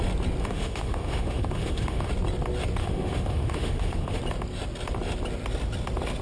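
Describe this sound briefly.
Bicycle rolling along a paved road: a low steady rumble from the tyres and air, with frequent small rattling clicks from the bike over the road surface.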